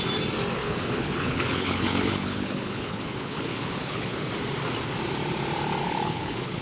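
Motorcycle and car engines passing close by in steady traffic, one motorcycle revving up about one and a half seconds in.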